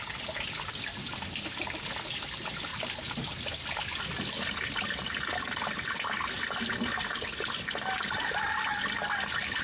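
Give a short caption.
Water trickling steadily, with scattered light ticks and taps over it.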